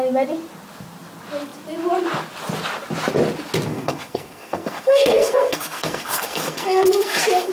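Children's short exclamations and shouts during a sitting-down football game, with several sharp knocks of a football being kicked, the loudest about three seconds in.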